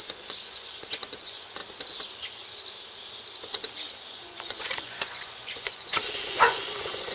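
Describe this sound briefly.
Pet wolf giving short pitched calls in quick clusters.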